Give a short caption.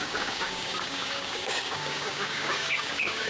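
Pieces of boiled pork frying in a pot of hot oil, sizzling with a dense, steady crackle of pops.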